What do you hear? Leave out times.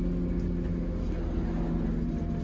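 Dennis Dart SLF bus heard from inside the saloon while under way: the diesel engine and drivetrain pull with a whine whose pitch slides down and back up through gear changes.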